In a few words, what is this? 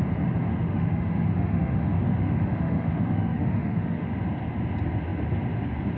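car road noise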